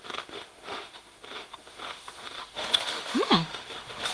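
People biting and chewing crunchy Doritos corn chips, a run of sharp crackling crunches. A short hummed voice sound rises and falls near the end.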